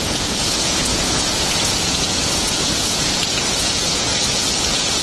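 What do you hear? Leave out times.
Thunderstorm recording: heavy, steady rain making a dense hiss.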